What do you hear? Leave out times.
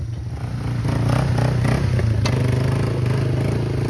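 An old four-wheeler ATV's engine running under throttle, revving up and easing off repeatedly as it is ridden through grass and mud, louder and quieter as it moves away and comes back.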